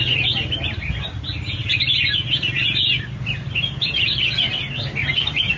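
Several caged red-whiskered bulbuls singing at once, a dense run of quick, overlapping chirping phrases that never pauses.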